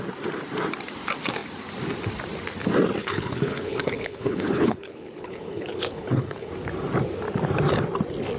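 Goats mouthing and rubbing their muzzles right against the camera microphone on a wooden table, a close scraping, rustling noise with frequent sharp clicks and knocks.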